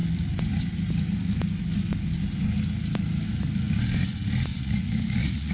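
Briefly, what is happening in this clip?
Turbocharged diesel engine of a Thai long-tail racing boat running steadily, heard from on board.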